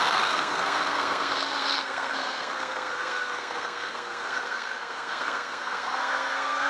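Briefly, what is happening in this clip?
Sport motorcycle at track speed, heard from a bike-mounted camera: heavy wind rush over the microphone. Under it.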